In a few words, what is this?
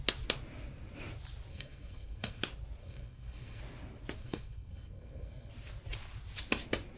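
finger tapping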